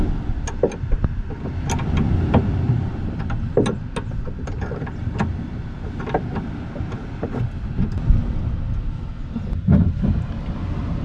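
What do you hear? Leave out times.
Irregular metal clicks and knocks as a propeller shaft's coupling is worked onto the drive of a small petrol boat engine by hand, with the engine not running. A steady low rumble of background noise runs underneath.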